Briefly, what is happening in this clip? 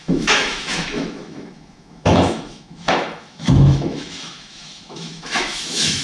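Brad nailer shooting brads into pine trim.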